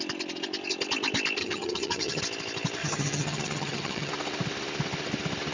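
Chainsaw's two-stroke engine running with a fast, uneven pulse at idle, then settling into a smoother, steadier sound from about halfway as the bar tip is worked into a wooden plank.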